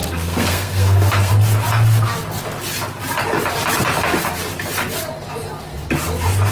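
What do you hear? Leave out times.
Bristle wax brush scrubbing antiquing wax into wood veneer: irregular rubbing strokes with small taps of the brush on the wood and the tin.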